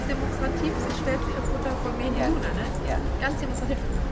cologne, aachenerstrasse, dog talk
zwei hundebesitzerinnen im gespräch, verkehrsgeräusche der aachenerstrasse, morgens
soundmap nrw: topographic field recordings - social ambiences